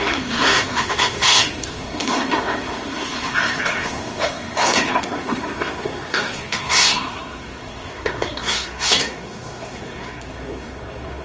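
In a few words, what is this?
cooking utensils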